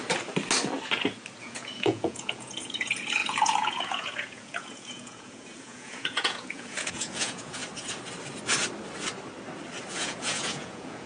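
Water poured from a plastic bottle into a glass mug, with sharp clicks and taps of glass and plastic around the pour.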